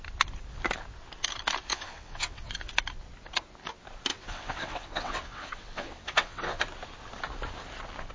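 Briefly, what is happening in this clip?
Irregular clicking and rattling of a folding camping table and a folding camp chair being unfolded and assembled, their frame pieces and legs clacking and snapping into place.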